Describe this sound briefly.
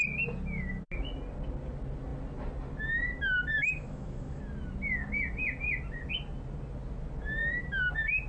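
White-rumped shama (murai batu) calling in about seven short phrases of quick, gliding whistled notes, with pauses between them.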